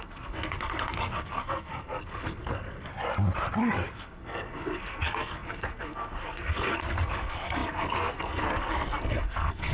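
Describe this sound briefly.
Two boxer dogs play-fighting: heavy panting and breathing as they wrestle.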